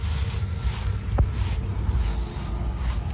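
Low rumble and rustle of a phone being handled and swung about, with one sharp click just under one and a half seconds in.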